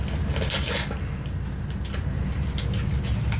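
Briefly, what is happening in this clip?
Paper wrapping being peeled and torn off a beer bottle: irregular crinkling and rustling, with a few sharp clicks against the glass.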